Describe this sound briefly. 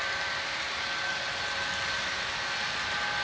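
Model freight train of weighted cars rolling along the layout track: a steady rolling hiss of wheels on rail, with a few thin steady tones that fade in and out.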